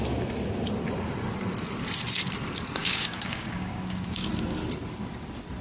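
A bunch of keys on a lanyard jangling in the hand while walking, in irregular short jingles that are loudest about two and three seconds in.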